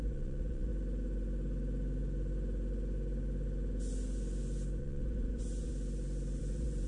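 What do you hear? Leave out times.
Compressed-air spray gun hissing in bursts as it sprays.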